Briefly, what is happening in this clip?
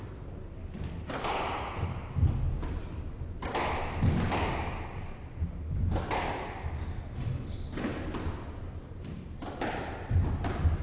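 Squash rally.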